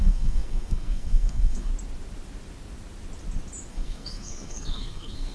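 Low, uneven rumble of wind on the microphone, with a small bird giving a few short, high chirps in the second half.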